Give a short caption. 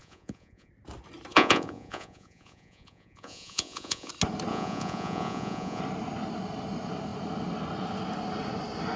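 Firewood knocking and clattering in a steel barbecue grill.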